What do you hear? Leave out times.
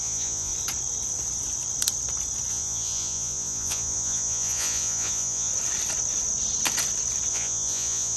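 A steady, high-pitched chorus of insects, with a few light clicks scattered through it.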